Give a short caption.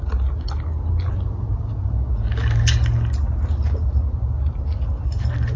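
A dog chewing and crunching dry treats.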